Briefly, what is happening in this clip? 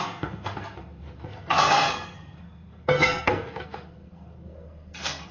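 Steel kitchen utensils and dishes clattering as they are handled and set down: a string of separate clinks and clangs, some with a short ring.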